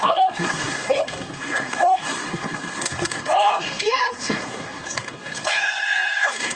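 Excited wordless cries from the anglers, short yelps and then one long high-pitched cry held for nearly a second about five and a half seconds in. Under them, the water splashes as a hooked chinook salmon is brought to the landing net at the side of the boat.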